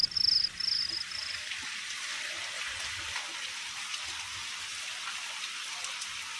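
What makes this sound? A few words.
rain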